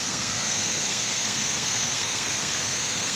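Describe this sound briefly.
River water rushing over boulders.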